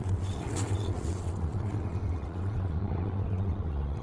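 Steady low rumble of road traffic, with a brief high hiss about half a second in.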